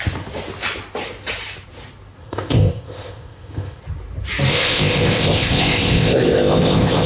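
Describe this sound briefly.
Fingers picking and scratching at the sealed edge of a cardboard drone box, in light scattered clicks.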